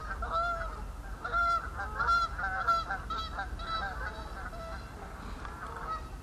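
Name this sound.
goose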